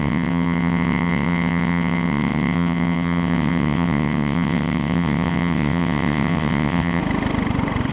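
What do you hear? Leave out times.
Racing kart engine heard from on board the kart, running continuously as the kart drives down the pit lane and onto the track.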